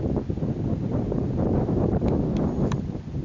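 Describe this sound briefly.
Wind buffeting the microphone in gusts.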